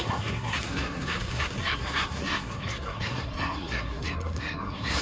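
Dog sounds: a run of short, soft scratchy noises, about three a second.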